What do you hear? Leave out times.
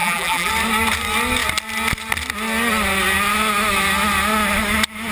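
KTM 85 two-stroke motocross bike engine, heard from on board, revving up and down as it is ridden hard.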